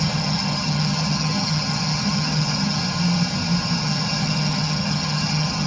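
Burnham Alpine boiler's combustion blower running steadily, a constant whoosh with a low hum. The boiler is in its drive-lightoff stage before ignition, held there for over a minute on a boiler with a hard-lockout fault.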